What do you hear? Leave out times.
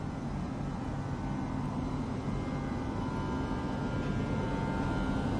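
WAP7 electric locomotive standing ready to depart, its cooling blowers and electrics giving a steady hum with several steady tones over a low rumble, slowly getting louder.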